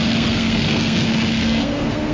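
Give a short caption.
Onboard sound of a 2019 BMW S1000RR's inline-four with an Akrapovic exhaust, its note rising and falling as the throttle is opened and eased through a series of corners.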